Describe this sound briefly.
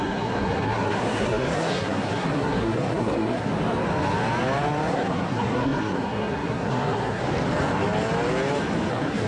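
Honda NSR250R's two-stroke V-twin revving hard and dropping back over and over.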